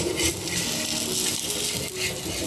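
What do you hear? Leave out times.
Sooji cheela sizzling in oil on a hot tawa, with the scrape and clicks of a perforated steel spatula being worked under its edge to loosen it from the pan.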